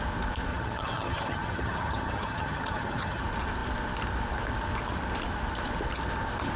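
Knife and fork cutting a fried apple-and-raisin pastry on a paper plate: small scattered clicks and scrapes of the cutlery, with soft chewing, over a steady low hum.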